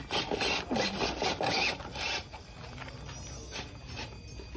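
Gritty scraping and crunching, a quick run of rough strokes in the first two seconds or so, then dying down to faint background sound.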